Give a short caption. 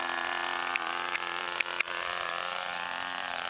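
Small pylon-mounted model aircraft engine on an RC motor glider, running steadily at high speed, its pitch wavering a little now and then.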